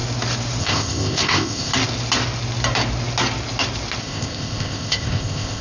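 Butter sizzling in a wok with garlic and onions while a metal spatula stirs, its edge clicking and scraping against the pan again and again at an uneven pace. A steady low hum runs underneath.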